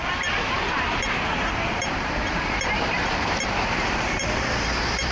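Pedestrian crossing signal ticking at a slow, even rhythm, about one tick every 0.8 seconds, the wait signal of a crossing. It sounds over the steady noise of a busy city street with traffic and passing voices.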